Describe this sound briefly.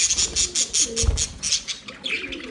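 A flock of budgerigars chattering in an aviary.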